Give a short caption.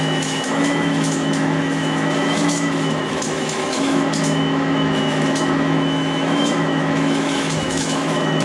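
Oreck upright vacuum cleaner running with a steady motor whine whose pitch steps slightly up and down a few times, while it sucks up scattered debris from a rug with frequent sharp clicks and rattles.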